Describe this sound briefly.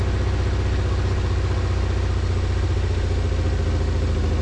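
A car driving slowly along a dirt road, heard from inside the cabin: a steady low engine and road rumble.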